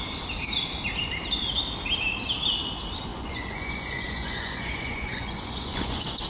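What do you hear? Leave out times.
Several birds chirping and calling at once in a varied chorus of short calls.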